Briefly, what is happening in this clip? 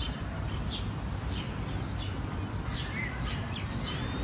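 Several songbirds chirping and calling in quick, scattered notes over a steady low outdoor rumble.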